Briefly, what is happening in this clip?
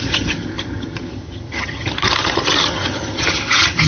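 Thin, plastic-coated playing cards being handled and flicked.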